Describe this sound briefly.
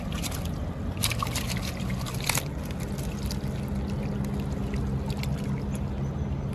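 A fish thrashing in a mesh landing net in shallow water: irregular splashes and sloshing in short bursts with quieter stretches between.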